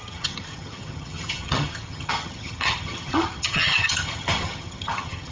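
Crisp iceberg lettuce leaves rustling and crinkling as they are pulled apart and handled with chopsticks, with scattered light clicks and two low knocks, the louder about three and a half seconds in.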